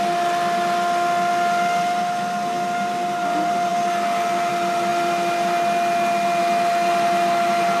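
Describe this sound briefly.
An electric power tool motor running steadily.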